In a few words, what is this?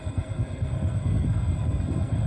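air rifle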